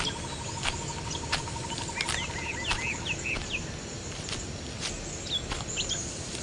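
Rural nature ambience: small birds chirping in short falling notes over a steady high insect drone, with an even pulsing trill that stops about halfway through.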